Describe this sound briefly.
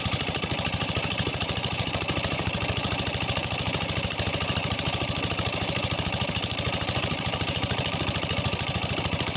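Pump engine running steadily at a constant speed, driving the high-pressure water jets and slurry hoses.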